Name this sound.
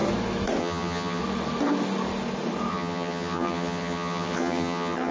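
ladle stirring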